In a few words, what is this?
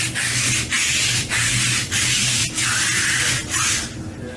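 rubbing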